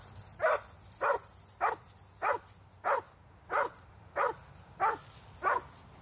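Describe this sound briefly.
A Vizsla-Weimaraner cross dog barking up at a cat in a tree.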